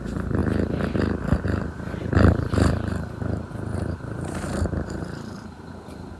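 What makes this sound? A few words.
cat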